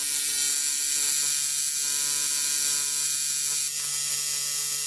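AC TIG welding arc buzzing steadily while welding aluminium, the buzz pitched at the welder's 140 Hz AC frequency.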